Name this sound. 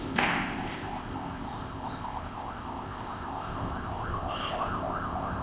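tennis ball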